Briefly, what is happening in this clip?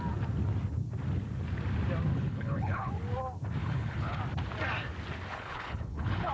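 Wind buffeting the camcorder microphone in a steady low rumble.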